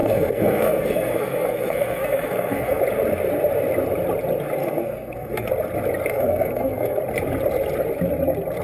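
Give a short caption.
Muffled underwater noise inside a water-filled tank: a steady rush.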